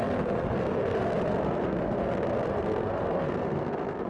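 Space Shuttle Discovery's solid rocket boosters and main engines firing during ascent: a steady, even rocket rumble.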